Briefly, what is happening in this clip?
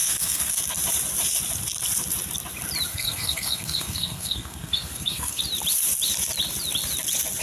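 Dog chewing and gnawing meat, with scattered wet crunching clicks.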